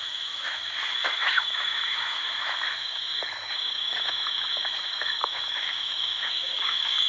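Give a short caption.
Steady night-time chorus of calling frogs, a continuous high-pitched drone, with a few faint clicks scattered over it.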